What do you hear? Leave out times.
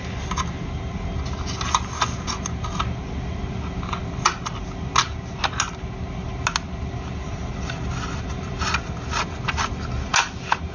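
Small, scattered clicks and taps from a screwdriver, screws and a metal drive bracket as a 2.5-inch SSD is screwed into a mini PC's lid.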